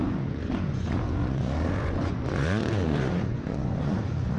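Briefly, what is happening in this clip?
Dirt bike engine heard close up from on board, revving hard and falling back again and again as the rider works the throttle around a supercross track.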